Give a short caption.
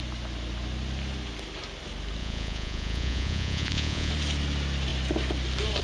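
Four-door Jeep Wrangler JK engine revving in bursts, its pitch rising and falling, as the Jeep crawls under load up a steep rock ledge.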